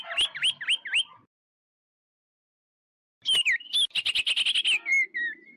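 Male common iora calling: a quick series of five curved whistled notes, then about two seconds later a longer phrase with a fast trill that trails off into a few lower notes.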